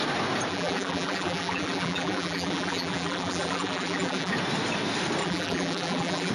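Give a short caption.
Single-roll toilet tissue packing machines running: a steady mechanical hiss with light, irregular ticks from the moving parts.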